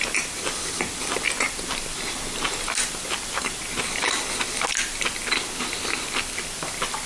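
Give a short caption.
Close-up chewing of mini kabanosy, thin dry-smoked Polish pork sausages, with irregular small crunches and mouth clicks.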